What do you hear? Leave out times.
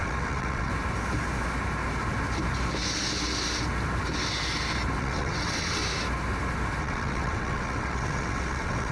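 Chip-carving knife slicing into wood.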